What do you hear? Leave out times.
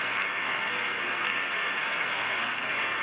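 Loud, steady hiss with its highs and lows cut away, the noise of a recording that has been high- and low-pass filtered and re-amplified; a faint, thin, steady tone runs through it.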